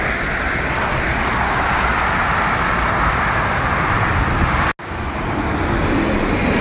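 Steady roar of highway traffic passing below. About four and a half seconds in it cuts off abruptly and is followed by the steady noise of an NJ Transit city bus running close by.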